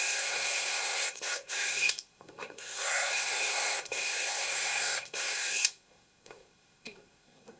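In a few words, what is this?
power drill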